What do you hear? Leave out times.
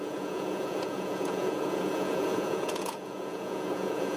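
Vegetables and egg sizzling in a nonstick frying pan while a wooden spatula stirs them, over a steady mechanical hum with a faint whine that runs throughout, dipping briefly a few times.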